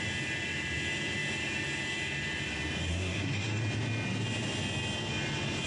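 Hidromek 640WL wheel loader's engine running steadily, with a steady high whine over a low rumble, while its boom lifts and its bucket tilts.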